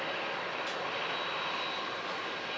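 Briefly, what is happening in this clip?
Fixed-wing aircraft engines running steadily: a continuous rush of noise with a thin, steady high whine.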